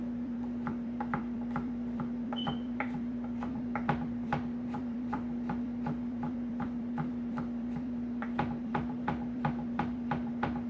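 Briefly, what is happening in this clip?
Kitchen knife mincing garlic on a bamboo cutting board.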